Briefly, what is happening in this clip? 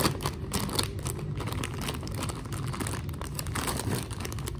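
Foil-lined Lay's potato chip bags crinkling and rustling as hands handle them.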